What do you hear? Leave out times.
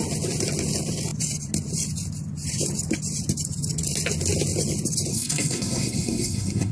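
Hands crushing and crumbling chunks of reformed gym chalk: a dense crackle of small crunches with a few sharper snaps, over a steady low hum.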